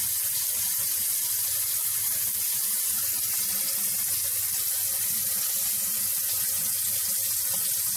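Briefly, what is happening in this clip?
Kitchen faucets turned on, with water running steadily into a stainless steel double sink and down the drain to test a resealed basket strainer for leaks.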